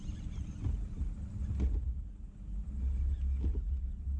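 Low, uneven rumble of wind buffeting the microphone, with a brief lull a little past two seconds in and a couple of faint knocks.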